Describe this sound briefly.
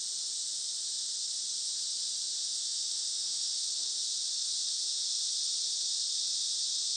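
A steady, high-pitched chorus of insects droning without a break.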